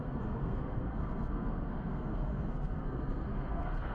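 Steady road and engine rumble heard from inside a car on a wet road, then a sudden loud crash about four seconds in as the car collides.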